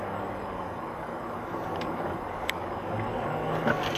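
Engine hum and road noise of a moving car, heard from inside the car. A few sharp clicks come near the end.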